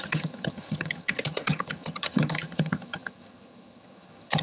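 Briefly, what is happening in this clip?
Fast typing on a computer keyboard, keystrokes coming in four runs separated by short pauses.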